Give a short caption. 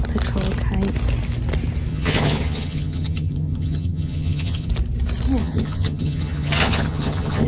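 Plastic bags of packaged kites crinkling as hands squeeze and handle them, in many short irregular crackles. A steady low hum and faint voices sit underneath.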